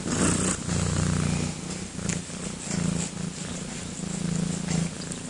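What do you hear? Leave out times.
Domestic cat purring softly close up, the purr rising and falling with each breath.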